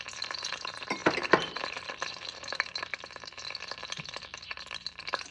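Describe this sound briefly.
Cooking oil heating in an enamelled pot, sizzling with a steady hiss and scattered crackles and pops.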